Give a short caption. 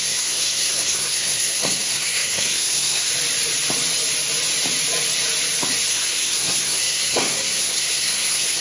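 Shower water running steadily, an even hiss of spray, with a few faint light taps.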